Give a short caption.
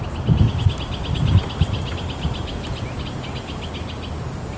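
Wild birds in the woods singing fast, even trills repeated in long runs.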